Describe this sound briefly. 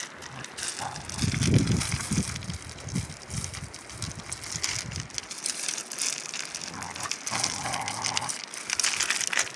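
Two border collie puppies growling in bursts as they play-fight, with loose creek stones clattering under their paws over the steady rush of a shallow stream.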